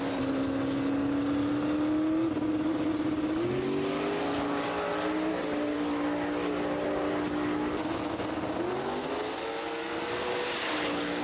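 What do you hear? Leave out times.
Drag-race Mustangs at the starting line, engines running and being revved up and down several times.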